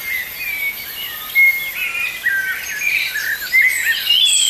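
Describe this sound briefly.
Birds chirping and singing, many quick overlapping calls with a few brief lulls, over a faint steady high hiss.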